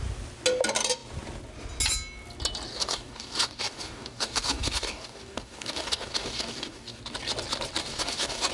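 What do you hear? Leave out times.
A metal spoon scraping and clinking against a copper pan.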